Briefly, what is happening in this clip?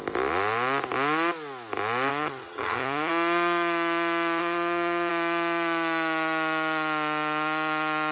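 Two-stroke chainsaw revving up and down several times.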